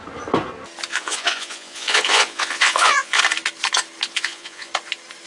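Irregular clicks, knocks and clatter of tools and hard objects being handled on a workshop bench, over a faint steady hum.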